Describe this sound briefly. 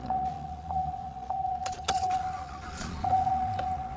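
Chevrolet Silverado pickup engine idling with a low, steady rumble, heard from inside the cab.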